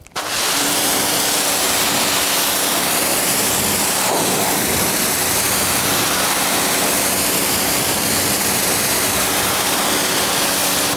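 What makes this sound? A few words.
water spray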